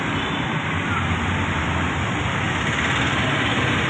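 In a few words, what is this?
traffic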